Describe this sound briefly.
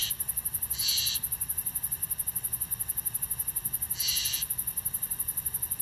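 Summer countryside ambience.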